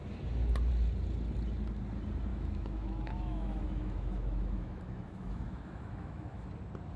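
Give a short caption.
Pickleball paddles striking the hard plastic ball.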